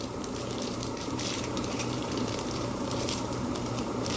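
Clear plastic packaging crinkling in short rustles as a stainless steel spoon is worked out of its bag, the clearest rustle just before the end, over a steady background hiss and low hum.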